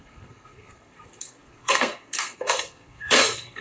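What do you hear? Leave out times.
Scattered plastic clicks, taps and short scrapes as the black plastic frame and glass of a Canon LiDE flatbed scanner are handled and pressed back into the casing during reassembly.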